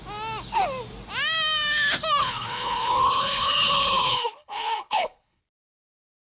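A toddler crying in long, wavering wails that cut off suddenly about four seconds in, followed by two short sobs.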